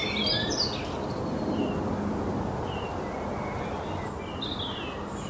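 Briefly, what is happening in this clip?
Several birds chirping and twittering over a steady background of outdoor noise.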